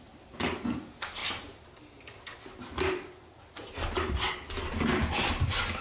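A Labrador playing with a plastic bucket on a wooden floor: scattered knocks and scuffs, busier over the last two seconds.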